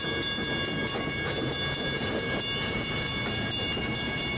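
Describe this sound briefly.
MBTA commuter train passing a grade crossing.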